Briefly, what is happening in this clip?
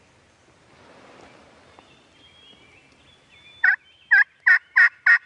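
Turkey yelping.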